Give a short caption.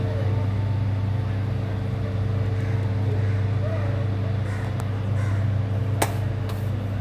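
A steady low mechanical hum, like an engine running.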